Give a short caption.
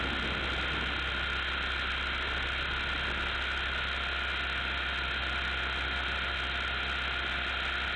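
Multiplex Funcopter RC helicopter's electric motor and rotor running steadily in flight, a continuous whine with a couple of held tones over a low hum.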